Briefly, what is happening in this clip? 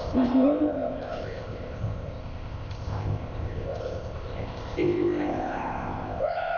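A race announcer's voice over a PA, echoing in a gymnasium, with electric RC touring cars running on the track underneath.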